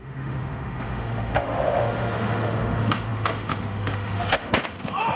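Skateboard rolling on concrete, then several sharp clacks as the board pops onto a metal handrail, slides down it and lands. People start shouting near the end.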